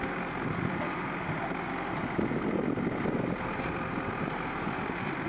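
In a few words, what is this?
backhoe loader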